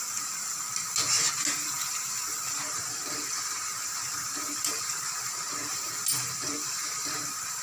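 Batter-coated pumpkin-flower fritters sizzling in hot oil in an aluminium kadai, a steady frying hiss, with a few light clicks as a wire skimmer touches the pan while the fritters are turned. They are frying until they turn reddish-golden.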